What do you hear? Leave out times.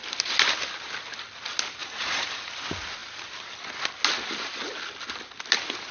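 Sharp chopping strokes of a blade on a long wooden pole as its branches are trimmed off.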